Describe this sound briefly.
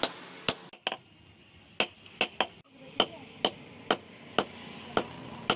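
Hand hammer forging red-hot steel from a bearing inner race on a steel post anvil.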